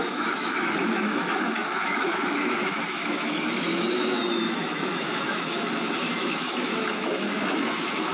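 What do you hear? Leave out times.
Shacman dump truck's diesel engine running steadily as the truck pulls away loaded with soil.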